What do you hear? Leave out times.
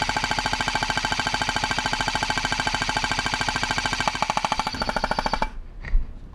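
Airsoft rifle firing one long full-auto burst.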